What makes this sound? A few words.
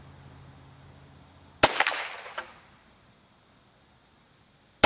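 pistol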